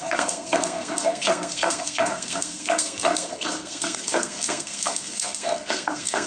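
Chana dal being ground by hand on a grinding stone: rhythmic rasping, scraping strokes, about two or three a second.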